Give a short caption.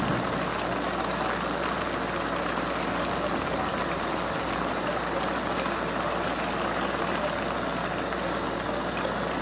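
Hotpot broth and rice simmering into beef congee in a clay pot, a steady bubbling hiss.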